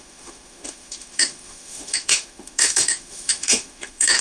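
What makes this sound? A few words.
cutlery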